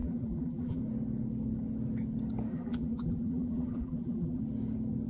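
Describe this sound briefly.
A person chewing and swallowing a mouthful of soft chocolate ice cream with marshmallow and fudge pieces: faint wet mouth sounds and small scattered clicks over a steady low hum.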